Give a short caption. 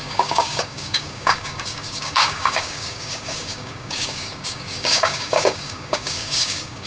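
Molded paper packaging being handled and put aside: scattered light taps, rubs and clicks of stiff paper against paper and fingers.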